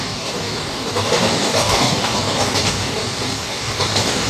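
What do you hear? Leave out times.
Passenger train running at speed, heard from inside the carriage at an open barred window: a steady rumble and rush with the clickety-clack of wheels over rail joints.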